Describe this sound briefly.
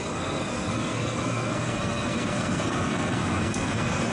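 Alstom Citadis low-floor tram running on street track, a steady rolling rumble with high-pitched wheel squeal on the curved rails.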